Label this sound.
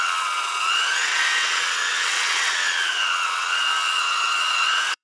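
hand mixer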